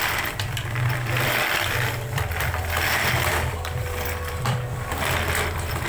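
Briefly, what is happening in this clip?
Plastic baby walker's small wheels rolling and rattling across a hard floor in irregular bursts as a baby pushes it along, the frame and toy tray clattering with each push.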